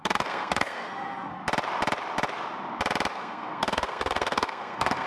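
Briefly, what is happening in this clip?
Full-auto Glock 19 9mm pistol, converted with an auto sear and mounted in a KPOS G2 carbine kit, firing a string of short bursts of rapid fire with brief gaps between them, each burst trailing off in an echo.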